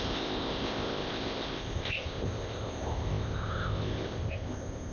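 Outdoor rural ambience: steady background noise with a few short, faint bird calls. A thin, steady high-pitched drone comes in about two seconds in.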